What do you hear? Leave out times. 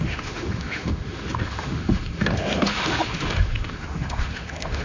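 Water lapping against a fishing kayak's hull, with wind on the microphone and a low steady rumble. A few brief louder rushes of noise come through.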